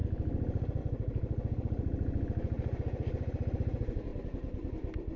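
Motorcycle engine running steadily with a rapid, even beat. Its deepest part eases a little about three and a half seconds in.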